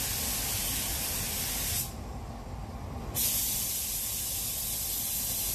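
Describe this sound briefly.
Compressed-air paint spray gun hissing steadily as it lays clear coat over a car panel.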